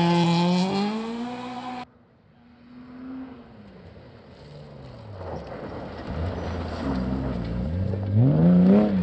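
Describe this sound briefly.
Rally cars passing one after another at speed, each engine revving up and dropping back through gear changes.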